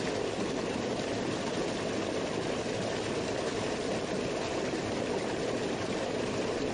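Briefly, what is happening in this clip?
Stream water rushing and splashing over boulders in a small cascade, a steady close-up rush.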